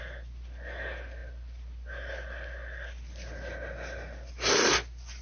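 A woman's four faint, catching breaths, building up to one loud, wet sneeze about four and a half seconds in.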